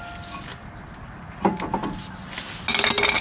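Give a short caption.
Metal tools clanking as they are handled.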